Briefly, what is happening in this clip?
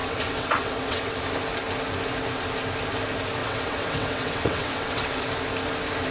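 Tomato sauce with scrambled egg simmering and sizzling steadily in a wok, stirred with a wooden spatula, under a faint steady hum.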